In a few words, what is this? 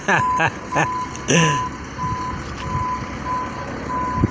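reversing alarm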